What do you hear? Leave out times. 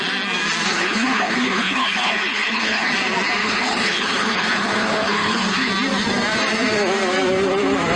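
Several small two-stroke motocross bikes racing, their engines revving up and down continuously as the riders accelerate and shift around the dirt track.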